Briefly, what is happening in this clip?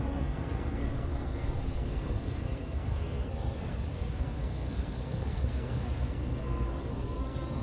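Outdoor ambience dominated by a steady low rumble of distant traffic.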